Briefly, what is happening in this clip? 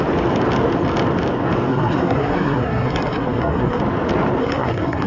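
Vintage electric tram running along the track, heard from on board: a steady rumble of wheels on the rails and running gear.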